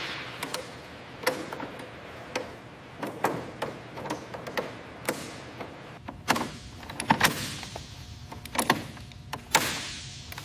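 Hand tools working on metal fittings: irregular metallic clicks and knocks, with a few louder bangs whose ring fades slowly in a large reverberant hall, one near the end.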